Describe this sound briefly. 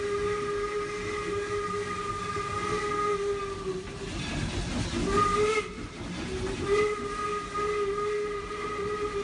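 Steam locomotive whistle heard from inside the cab, over a steady hiss of steam.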